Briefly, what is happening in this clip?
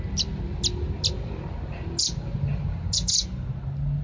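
Velvet-fronted nuthatch calling.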